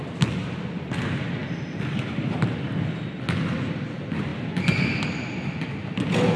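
Basketballs bouncing on a hardwood gym floor, sharp thuds about a second apart, with a brief high squeak about four and a half seconds in.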